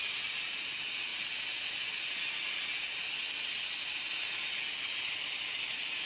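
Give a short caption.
Soft-wash spray wand spraying roof cleaning solution onto asphalt shingles at low pressure: a loud, steady, high-pitched hiss of the spray stream.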